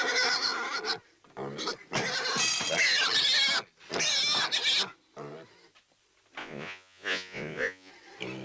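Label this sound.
pig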